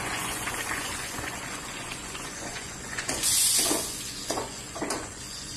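A steel pan of coconut-milk curry bubbling on the stove as thick first-press coconut milk is poured in from a glass bowl, with a brief hiss about three and a half seconds in. A few light clinks follow as a spoon scrapes the last of the milk from the bowl over the pan.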